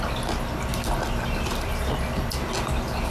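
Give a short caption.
A person chewing and eating by hand: soft mouth sounds with scattered small clicks, over a faint steady low hum.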